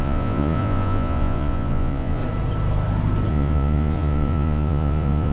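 New Holland 7740 tractor's diesel engine running steadily under load while tedding, heard from inside the cab, with a steady high whine over the engine drone.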